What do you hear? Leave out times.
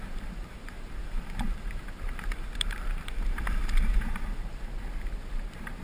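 Board edges and base sliding and carving through snow.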